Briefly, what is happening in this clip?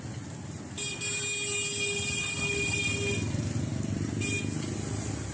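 Steady street traffic rumble with vehicle horns.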